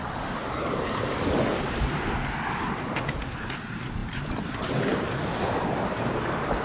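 Wind buffeting the microphone over the wheels of a folding beach wagon rolling across sand and broken shells.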